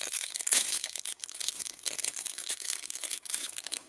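Thin plastic food wrapping crinkling and crackling as it is pulled off a Scotch egg by hand, a dense run of small, sharp crackles.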